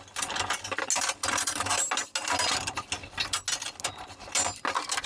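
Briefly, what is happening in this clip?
Irregular light metallic clicks and clinks as locking pliers knock against the tabs of a steel sheet tool board while it is handled.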